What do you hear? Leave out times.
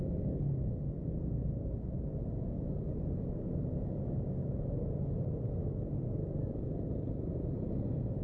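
Steady low rumble of engines in slow, dense road traffic of motorcycles and cars.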